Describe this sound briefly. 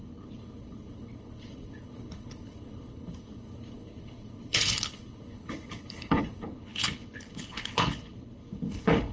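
Kitchen items being handled and set down on a wooden table: a metal can of black olives and a wooden cutting board.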